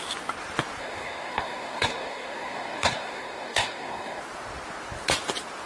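Hatchet splitting firewood on a stump chopping block: sharp wooden chops at uneven intervals, two lighter ones followed by four loud strikes roughly a second apart.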